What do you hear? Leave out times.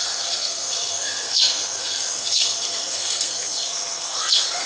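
Sparrows chirping.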